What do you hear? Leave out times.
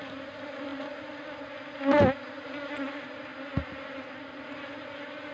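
A cluster of queenless honeybees buzzing with a steady low hum as they are disturbed and scooped into a plastic jar.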